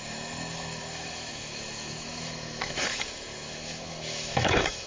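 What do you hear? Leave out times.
Arctic Cat 700 ATV engine running at low, steady revs.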